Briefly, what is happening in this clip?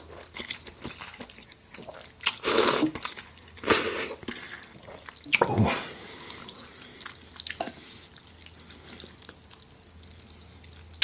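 A person eating Jin ramen noodles close to the microphone, slurping them off chopsticks and chewing in short separate bursts.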